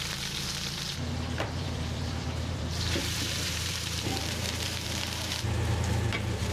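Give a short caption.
Food sizzling loudly in frying pans, the sizzle swelling and easing back a few times as the pans are worked, with a few sharp clanks of metal pans or utensils over a steady low kitchen hum.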